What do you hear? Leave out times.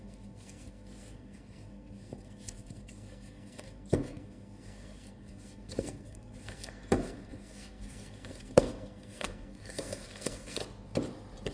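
Wooden spoon creaming butter and sugar in a stainless steel bowl.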